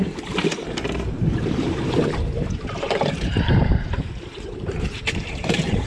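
Wind buffeting the microphone over water moving against a boat hull, with several short knocks and clicks as a fish and rod are handled over a live well.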